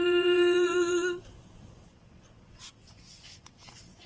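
A solo woman's voice holding the last note of a sung French psalm antiphon for about a second and a half, wavering at its end, then dying away to a quiet room with a few faint clicks.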